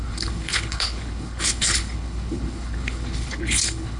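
A person eating crab up close to the microphone: a few scattered wet smacks and clicks as crab meat is bitten off the shell and chewed.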